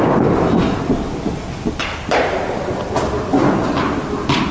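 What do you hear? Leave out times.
Tennis rally on an indoor court.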